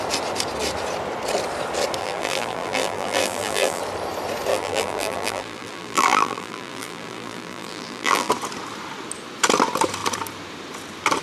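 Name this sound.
firewood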